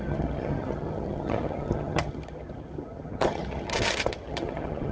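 Fireworks going off: two sharp bangs, the second the loudest, then a short hissing crackle and a few smaller pops.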